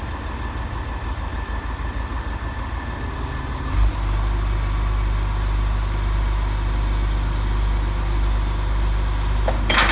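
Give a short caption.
Garbage truck diesel engine running.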